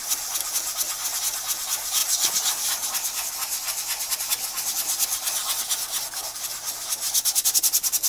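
Toothbrush bristles scrubbing a thin sheet-metal RF shield in rapid back-and-forth strokes, growing quicker and louder near the end, to clean off moisture staining.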